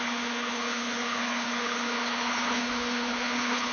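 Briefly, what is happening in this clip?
Small grinder running steadily against cured fiberglass and epoxy on a boat transom, knocking down the big lumps of the seam repair.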